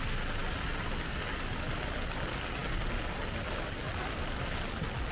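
Heavy rain falling steadily, with scattered sharp ticks of drops striking close by, over a low rumble of street traffic.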